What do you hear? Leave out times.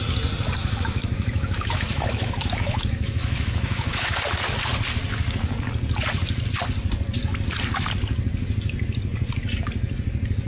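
Water trickling and splashing as a swamp eel trap is handled.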